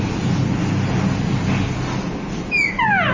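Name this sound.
parakeet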